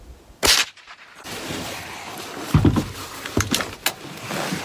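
A single sharp .22 LR rifle shot from the Chiappa Double Badger's top barrel about half a second in. It is followed a couple of seconds later by a dull knock and a few quick clicks of handling.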